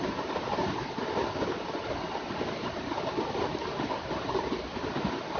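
Shallow, rocky river running over stones: a steady rush and babble of flowing water.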